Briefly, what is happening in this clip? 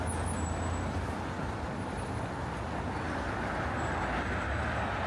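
City road traffic: a steady low rumble of passing vehicles.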